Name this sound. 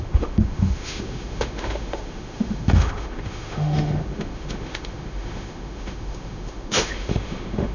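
plastic wrap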